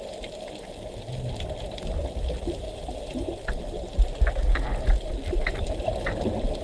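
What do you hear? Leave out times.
Underwater sound from a scuba diver's pole-mounted camera.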